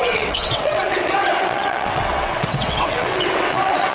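Court ambience of a live basketball game: a steady arena hum with faint voices and game noise. It breaks off with an abrupt cut just after the start.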